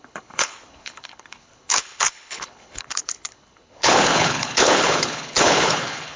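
An AK-pattern rifle is handled with a few light metallic clicks, then fired three times, one shot roughly every three quarters of a second. Each loud shot trails off in a long echo.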